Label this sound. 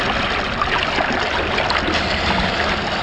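flowing water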